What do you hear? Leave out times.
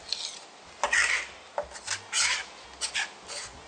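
A chef's knife blade scraping and pressing across a plastic cutting board, mashing anchovy into a paste. It makes a series of about ten irregular rasping strokes.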